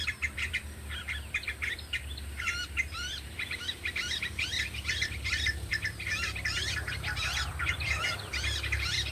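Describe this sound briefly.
Small songbirds chirping continuously in a dense, rapid chatter of short high calls, over a steady low background rumble.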